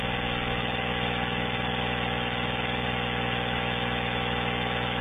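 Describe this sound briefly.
A faint, steady hum made of several fixed tones with a light hiss over it, unchanging throughout.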